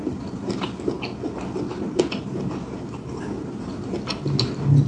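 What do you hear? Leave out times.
Close mouth sounds of someone eating fufu and egusi soup by hand: wet chewing and lip smacks with scattered sharp clicks, faint.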